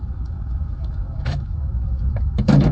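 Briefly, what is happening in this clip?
Low rumble of wind on the microphone.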